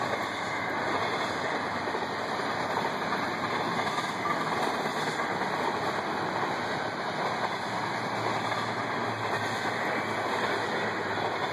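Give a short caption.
Freight train approaching and passing.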